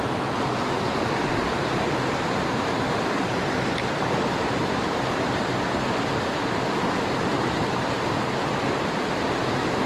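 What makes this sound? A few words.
stream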